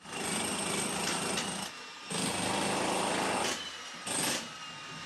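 Handheld electric power tool worked against a concrete column, running in several bursts of a second or so with a steady high motor whine.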